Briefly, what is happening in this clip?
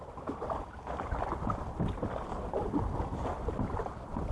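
Kayak paddling: a paddle dipping and splashing in choppy water, with scattered sharp knocks and clicks.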